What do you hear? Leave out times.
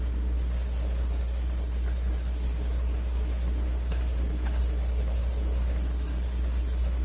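Steady electrical hum.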